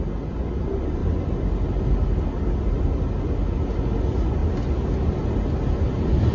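Steady low rumble of a moving car's engine and tyres heard from inside the cabin, growing a little louder near the end.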